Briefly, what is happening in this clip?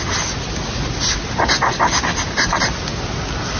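Pencil lead scratching on paper in quick, short sketching strokes, faint and irregular.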